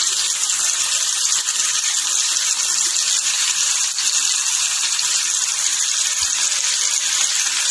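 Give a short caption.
Marinated anchovies (nethili) sizzling as they shallow-fry in hot oil in a black kadai.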